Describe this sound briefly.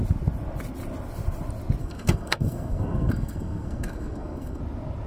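Steady low rumble of a vehicle in motion, broken by a series of sharp clicks and knocks.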